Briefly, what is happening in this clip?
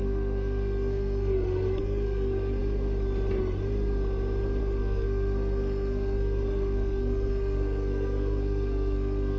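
John Deere 1025R subcompact tractor's Yanmar three-cylinder diesel running as the tractor drives slowly, with a steady whine over the engine and a few brief dips in pitch.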